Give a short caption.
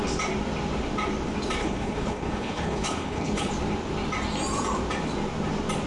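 Stainless steel bowl and plate clinking as curry is poured from the bowl over rice.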